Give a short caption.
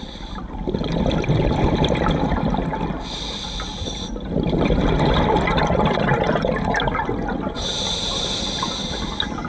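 A scuba diver breathing through a regulator underwater: a hiss on each inhale.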